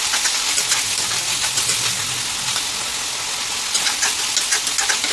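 Chicken and tomatoes sizzling in hot oil in a kadai, with a steady hiss and scattered clicks and scrapes of a steel ladle against the pan as it is stirred.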